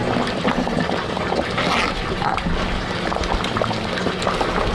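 A pot of food bubbling at the boil, with irregular little pops and crackles.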